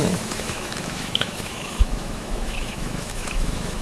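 Domestic cat purring steadily while being stroked, close to the microphone, with a soft thump about two seconds in.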